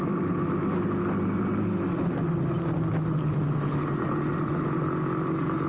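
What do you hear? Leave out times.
Small motorcycle engine running at a steady cruise, its pitch drifting slightly up and down, over a continuous hiss of tyres on a wet road.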